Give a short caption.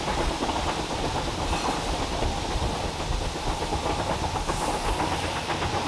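Narrow-gauge train running at speed behind a Baldwin-built steam locomotive: carriage wheels clattering over the rails, with steam hiss, loud and steady throughout.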